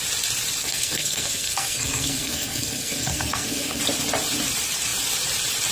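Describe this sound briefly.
Chopped onions and garlic sizzling in hot oil in a nonstick frying pan, a steady hiss.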